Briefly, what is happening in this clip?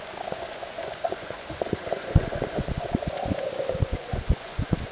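Underwater sound picked up by a submerged camera.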